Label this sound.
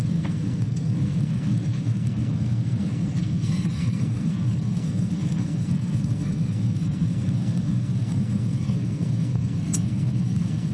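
rumble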